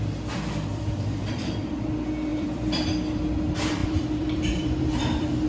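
Café room noise: a steady low drone of machinery with a humming tone, and several light clinks scattered through it.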